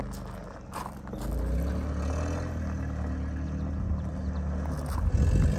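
Machinery running steadily with a low, even hum. Near the end, footsteps crunch on gravel.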